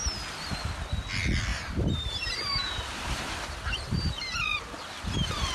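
A flock of gulls calling over the water, repeated short high cries, some falling in pitch and some in quick runs, with low rumbles of wind on the microphone.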